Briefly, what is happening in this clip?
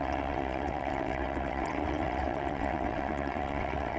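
Steady underwater water noise, an even rushing hiss without any distinct events, picked up by a submerged camera.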